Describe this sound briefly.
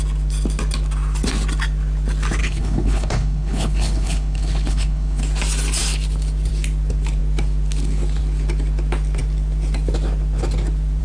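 Small wooden puzzle pieces being handled and fitted together: scattered light clicks and taps.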